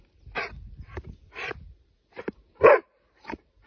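A yellow Labrador-type dog barking on command, a series of about eight short barks about half a second apart, the loudest about three seconds in.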